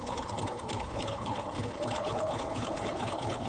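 Bernina sewing machine sewing a zigzag stitch at a steady speed, the needle ticking rapidly; the stitching thins out near the end.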